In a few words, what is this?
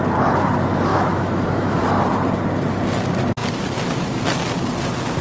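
car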